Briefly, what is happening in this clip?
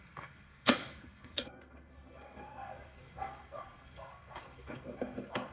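Clinks and knocks of metal being handled at a stopped metal lathe as a turned steel cylinder is gripped and taken out of the chuck.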